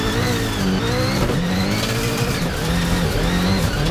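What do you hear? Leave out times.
A 2019 Subaru WRX STI rallycross Supercar's turbocharged 2.0-litre flat-four, heard from inside the cockpit under racing load.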